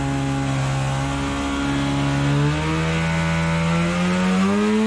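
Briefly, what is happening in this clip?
The two-stroke twin of a 2016 Polaris Axys 800 snowmobile, fitted with a Jaws single pipe and its stock silencer, running under load on a dyno.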